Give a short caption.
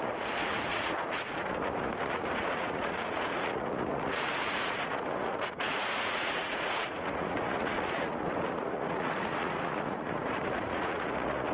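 Steady rush of air over the onboard camera's microphone on a flying FPV Raptor RC plane, a loud even noise with no clear motor tone.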